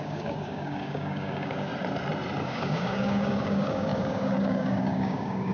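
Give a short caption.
Jet ski engine running at speed as it passes across the river.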